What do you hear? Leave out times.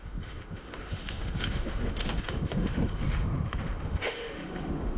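Crinkling and crackling of a thin plastic food packet handled while walking, many short crackles over a steady low rumble.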